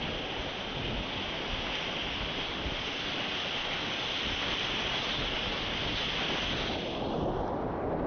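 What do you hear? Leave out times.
Whitewater rapids rushing, with wind buffeting the microphone.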